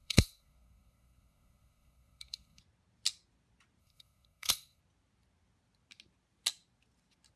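Folding pocket knife flicked open four times, its blade snapping sharply into lock each time, with fainter clicks between as it is unlocked and closed.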